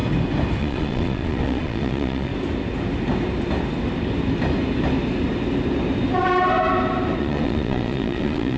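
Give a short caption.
SNCF BB 67400-class diesel locomotive hauling a rake of coaches away at low speed, its engine running steadily under load, with wheels clicking over rail joints and points.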